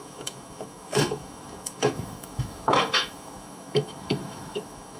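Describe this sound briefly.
Irregular light clicks and taps of a metal M.2 heatsink plate being handled and fitted back onto a motherboard.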